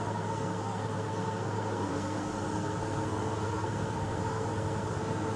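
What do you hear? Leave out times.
A bus's engine and air compressor running steadily, heard inside the bus through a grille.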